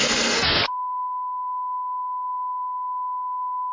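Vintage Nerf Wildfire air-powered blaster firing full auto: a loud, fast rattle that cuts off abruptly within the first second. A steady high beep follows, the test tone that goes with colour bars.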